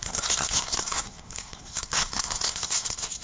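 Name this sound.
card pack wrapper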